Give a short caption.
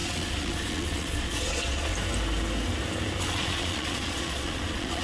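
Lentil-batter pakoras deep-frying in hot oil in a kadhai.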